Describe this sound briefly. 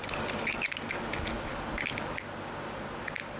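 Small irregular metallic clicks and taps from a stainless-steel tea infuser ball being handled and closed.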